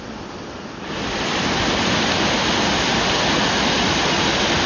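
Rushing mountain creek water, a steady hiss that suddenly grows louder and fuller about half a second in.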